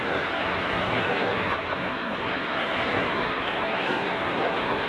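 Heavy rain falling: a dense, steady hiss.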